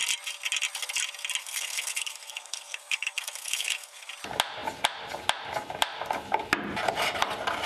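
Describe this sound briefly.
Steel chisel paring and scraping wood in a groove, a steady run of quick, dry scraping strokes.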